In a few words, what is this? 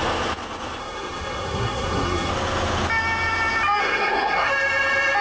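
fire engine siren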